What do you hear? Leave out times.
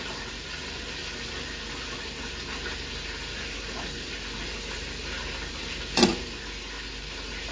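Food sizzling steadily in a frying pan on a gas burner.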